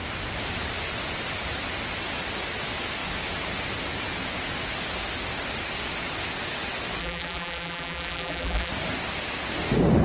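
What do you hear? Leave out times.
Steady rain falling with an even hiss.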